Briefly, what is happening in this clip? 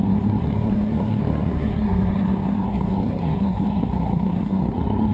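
Racing go-kart's motor running hard, heard from the driver's seat; its whine dips and climbs again several times as the kart brakes into corners and accelerates out.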